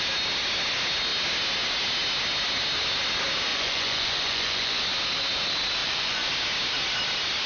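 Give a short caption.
Angle grinder cutting through the steel shell of a Copeland scroll compressor: a steady, loud, high-pitched grinding hiss that runs without a break.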